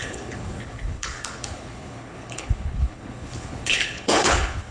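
Eggs being cracked: a series of sharp taps of eggshell against a glass bowl, the loudest pair about four seconds in, with quiet handling between.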